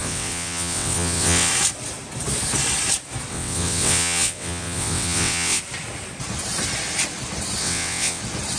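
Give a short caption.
Pneumatic aerosol can filling and crimping machine running, its compressed air hissing in sharp puffs.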